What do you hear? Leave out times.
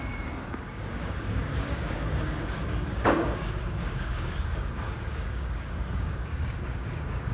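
Steady low rumble of a vehicle engine running nearby.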